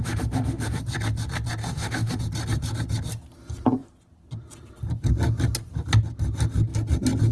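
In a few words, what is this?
hacksaw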